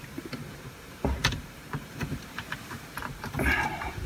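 Small plastic clicks and taps from a fold-down 12 V TV and its housing as it is forced up against a stiff retaining clip, with a duller knock about a second in and another near the end.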